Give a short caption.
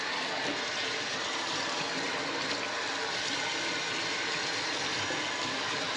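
Kitchen tap running steadily into a stainless-steel sink while rubber-gloved hands are rinsed under the stream.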